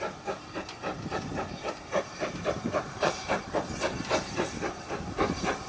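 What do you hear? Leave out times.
Steam locomotive working a train towards the listener: a regular rhythm of exhaust beats with steam hiss, growing louder as it approaches.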